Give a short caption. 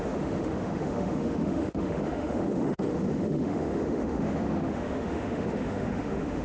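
Steady low rumbling noise, like a battle or engine soundtrack, with three sudden brief dropouts.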